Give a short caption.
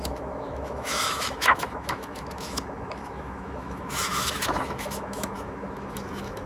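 Pages of a recycled-paper booklet being turned by hand.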